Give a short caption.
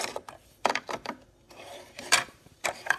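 Irregular plastic clicking and clattering from a toy Miele W1 washing machine being handled: buttons pressed, the programme dial turned, the detergent drawer and the door worked.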